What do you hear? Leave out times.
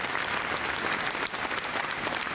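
A large crowd applauding: a dense, even clatter of many hands clapping at once.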